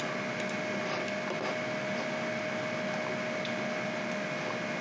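Steady background hiss of the recording with a faint steady whine, and two faint clicks about one and a half seconds in.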